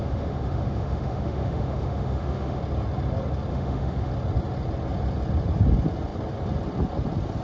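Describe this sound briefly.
Diesel engine of a Scania crane truck running steadily while it drives the hydraulics of a Fassi knuckle-boom crane holding a boat on straps.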